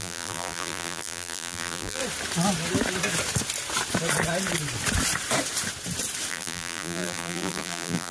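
Footsteps on dry leaf litter and loose stones, with twigs and branches crackling and rustling as people push through dense undergrowth. Faint voices are heard now and then.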